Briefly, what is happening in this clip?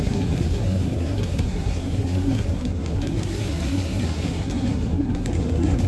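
Vehicle driving on a wet motorway: a steady, loud low road rumble with an even hiss of tyres on the wet surface.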